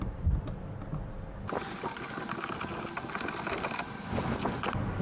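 Small clicks and rattles of plastic parts and wiring being handled at a car door's window regulator motor and its connector, thickest and most continuous from about two seconds in until near the end.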